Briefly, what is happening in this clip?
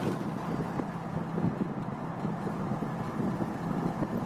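Volkswagen Thing's air-cooled flat-four engine running as the open car drives, with wind rushing past.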